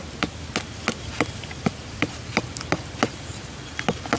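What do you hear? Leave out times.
Hoe blade chopping into turf and soil.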